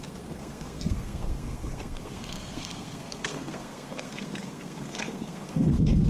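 Wind buffeting the microphone: a low, gusty rumble that starts suddenly near the end and is the loudest sound. Before it, only a faint wind hiss with a few light ticks.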